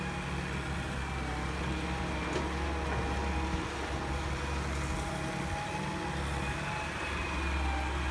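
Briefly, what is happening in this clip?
Hitachi EX200 crawler excavator's diesel engine running steadily, with several steady whining tones over the engine note.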